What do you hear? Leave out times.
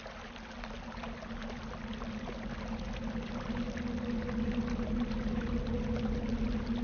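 Running, trickling water, a steady hiss.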